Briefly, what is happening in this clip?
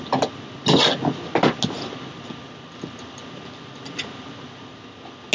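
A shrink-wrapped cardboard card box being handled on a table: scattered knocks and taps, short rustling scrapes and crinkles of the plastic wrap as it is turned over.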